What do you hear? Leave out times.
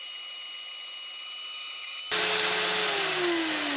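Small bandsaw's motor switched on, whining up to speed and running with a steady high whine.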